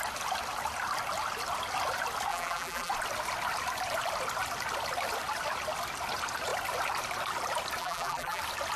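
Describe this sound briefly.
Stream water trickling and babbling steadily.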